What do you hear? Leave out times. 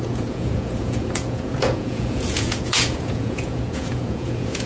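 Broccoli being broken into florets by hand over a steel bowl: scattered sharp snaps and clicks, irregularly spaced, over a faint steady hum.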